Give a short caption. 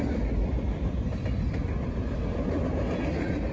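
Norfolk Southern freight train of tank cars rolling past close by.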